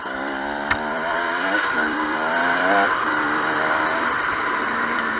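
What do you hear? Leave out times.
2007 KTM 250 XC-W's single-cylinder two-stroke engine revving up and down under way.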